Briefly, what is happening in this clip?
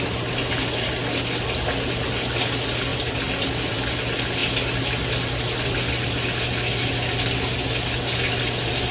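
GE GTW720BSN0WS top-load washer running, with water streaming steadily in the tub over a constant low hum.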